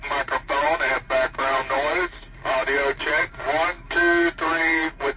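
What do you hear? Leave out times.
Steady vehicle-cabin hum.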